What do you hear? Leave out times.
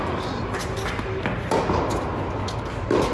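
Tennis rally on an indoor hard court.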